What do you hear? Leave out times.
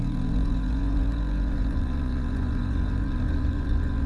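Mazda RX-7 FC's 13B rotary engine being started: a few light clicks.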